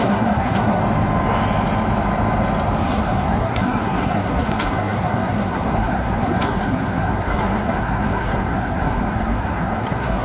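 Diesel-electric freight locomotive moving slowly while backing its train along a siding: a steady engine and wheel rumble with a faint steady high tone and a few scattered clicks, gradually getting a little quieter.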